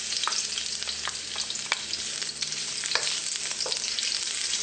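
Chopped vegetables sizzling in hot oil in a wok, a steady hiss, while a wooden spatula stirs them with scattered scrapes and taps against the pan.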